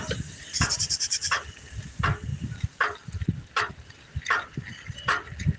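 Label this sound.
dog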